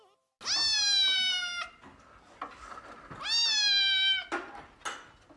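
A kitten meowing: two long, loud meows, each rising and then held, with a third starting near the end.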